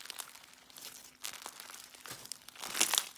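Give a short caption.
Crunchy white-glue slushie slime being squeezed, pressed and ripped apart by hand, giving dense, irregular crackling and crunching as the beads in it pop and shift.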